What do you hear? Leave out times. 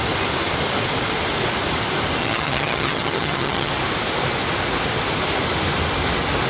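Small waterfall spilling from a stone arch into a pond: a steady, even rush of falling water.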